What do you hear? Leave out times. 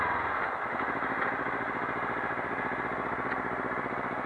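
Kawasaki Ninja 300 parallel-twin engine winding down as the motorcycle slows.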